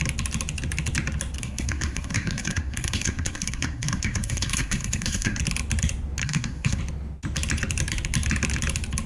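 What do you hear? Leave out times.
Continuous fast typing on a custom aluminium-cased mechanical keyboard with lubed Greetech Black linear switches, a polycarbonate plate and PBT keycaps: a dense, steady stream of keystrokes.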